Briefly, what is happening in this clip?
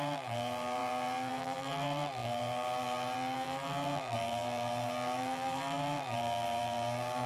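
Large STIHL chainsaw engine revving up and down several times.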